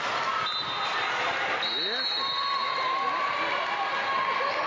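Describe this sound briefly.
Basketball bouncing on a hardwood gym floor during play, with a steady din of player and crowd voices throughout and scattered sharp knocks.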